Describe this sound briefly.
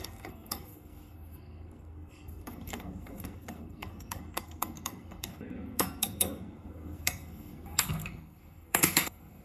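Wire whisk clicking and scraping against a glass bowl while mixing gram-flour (besan) batter, as quick, irregular ticks.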